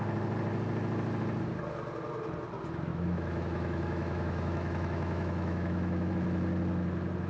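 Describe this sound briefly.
Scania 580 V8 truck diesel engine running steadily on the road, heard from the cab, with a deep even engine note.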